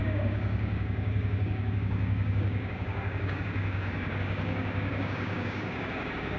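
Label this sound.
engine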